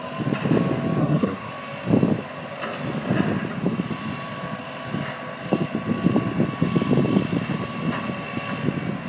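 Camera drone hovering, its propellers giving a steady whine, with irregular low rumbling surges mixed in.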